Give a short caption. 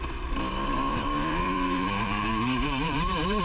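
Kawasaki motocross bike's engine heard from on board, repeatedly rising in pitch as it is revved hard through the gears and dropping away when the throttle is shut, over and over.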